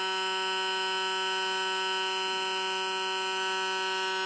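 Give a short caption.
Gravity-feed air spray gun spraying finish onto wood, a loud steady buzzing tone that starts and stops sharply with the trigger.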